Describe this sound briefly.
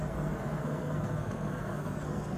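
Bosch front-load washing machine spinning at 1,000 RPM, a steady low drum hum.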